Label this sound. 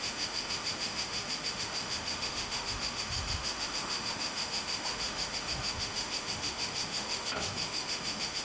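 cricket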